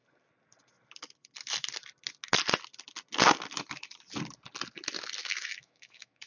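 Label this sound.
foil wrapper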